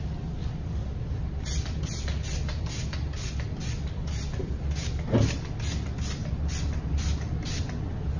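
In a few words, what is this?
spray bottle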